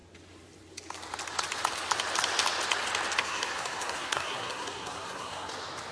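Applause from a small audience. It starts about half a second in with separate sharp claps, then thins out and slowly fades.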